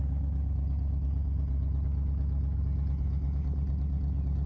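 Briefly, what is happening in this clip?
1964 Studebaker Avanti's V8 engine idling steadily. A few sharp clicks sit on top.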